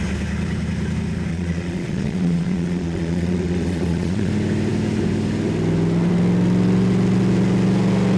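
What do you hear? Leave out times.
Carbureted Ford 427 big-block V8 running steadily.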